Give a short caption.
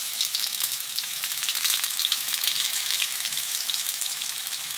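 Korean pancake batter frying in oil in a pan: a steady crackling sizzle.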